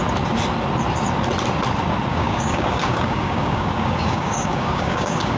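A person chewing a mouthful of pizza, with a handful of short wet mouth clicks and lip smacks, one as a finger is licked, over a steady background hiss.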